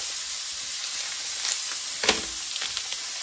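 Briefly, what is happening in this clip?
Steady sizzle of chicken cutlets frying in a pan.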